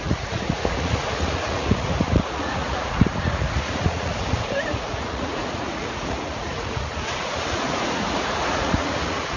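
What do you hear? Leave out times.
Ocean surf breaking and washing, loud, with wind buffeting the microphone.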